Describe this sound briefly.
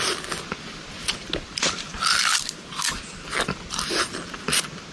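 Peeled sugar cane being bitten and chewed: irregular crisp crunches of the fibrous stalk.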